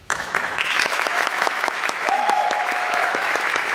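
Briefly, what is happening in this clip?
A hush after the final cutoff.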